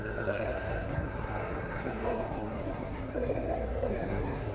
HKW, Tiergarten, Berlin, Germany - bittschoen mistergaddafi
a pass by FORMER WEST, a conference and exhibition in the HKW
Deutschland, European Union, March 2013